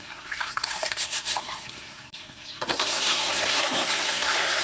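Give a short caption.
Rice being washed by hand in water in a steel bowl: quick, irregular swishing and splashing as the grains are squeezed and rubbed.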